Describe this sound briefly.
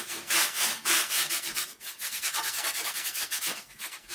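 Hand rubbing strokes on the cast-iron column of a milling machine, scraping off old paint and grime.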